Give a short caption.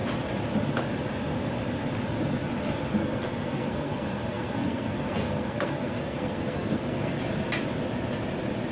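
Onions and meat being stir-fried in a wok over a high gas flame: a steady roaring rush of burner and sizzle.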